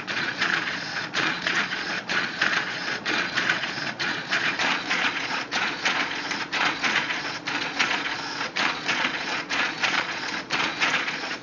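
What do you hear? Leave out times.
LEGO Technic and Mindstorms RCX model of a CAMCO Cambot handling machine running: small electric motors driving plastic gears and linkages, with a steady rapid clatter of clicks throughout.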